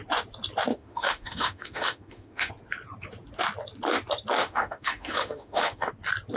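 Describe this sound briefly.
Close-miked crunching and chewing of crisp green chili kimchi: a steady run of quick, sharp crunches.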